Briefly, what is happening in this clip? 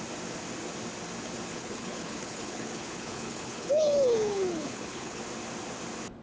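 Steady room hiss with a few sharp, light clicks of small plastic toy parts being handled and set in place.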